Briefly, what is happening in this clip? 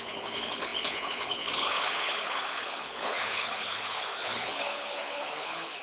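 Power saw running and cutting through a rotten, termite-eaten wooden barn post.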